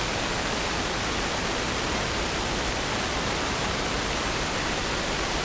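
Steady, even hiss of a microphone's background noise, with no distinct events.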